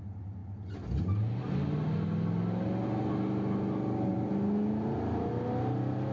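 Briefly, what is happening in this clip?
1957 Ford Thunderbird's Y-block V8 with its four-barrel Holley carburettor, heard from inside the car.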